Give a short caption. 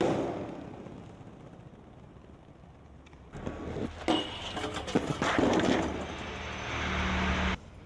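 Aggressive inline skates rolling over paving and concrete, with several sharp clacks of skates striking ledges and the ground.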